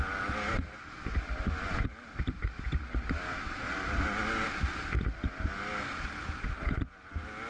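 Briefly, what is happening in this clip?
Off-road motorcycle engine revving up and falling back again and again as it is ridden hard along a rough trail, with rising pitch sweeps on each burst of throttle. Steady wind rush and frequent short knocks and clatters from the bumpy ground run underneath.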